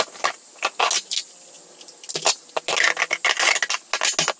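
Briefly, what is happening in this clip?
Hard plastic clicks, knocks and rattles of a cordless stick vacuum being taken apart and cleaned by hand, its brush head and dust container handled to clear out trapped cat hair and debris. Short sharp clicks come scattered through.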